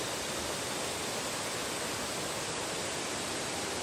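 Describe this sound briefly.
Steady rush of a mountain stream and waterfall pouring over rocks.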